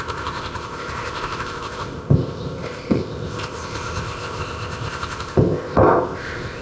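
Breadcrumbs rustling and scratching as a patty is pressed and turned in a glass dish of crumbs. There are four knocks of the glass dish against the table, the last one, about two thirds of the way in, the loudest. A steady low hum runs underneath.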